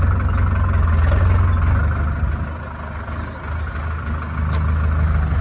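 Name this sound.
tractor engine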